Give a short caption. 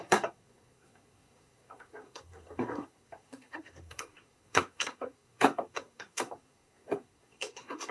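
Irregular small clicks, ticks and scrapes of a screwdriver working screws out of a Singer Confidence Quilter sewing machine's plastic housing, with occasional dull knocks as the casing is handled.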